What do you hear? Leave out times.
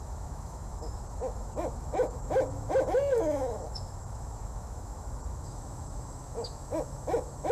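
Barred owl hooting in three bouts, each a quick run of falling hoots, over a steady low rumble.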